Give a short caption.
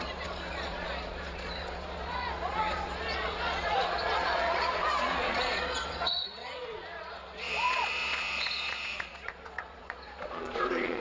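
Gymnasium basketball sound: crowd voices and shouting, ball bounces and short sneaker squeaks on the hardwood, over a steady electrical hum.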